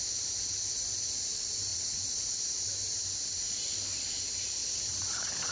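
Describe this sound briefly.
Steady, unbroken high-pitched chirring of insects such as crickets or cicadas.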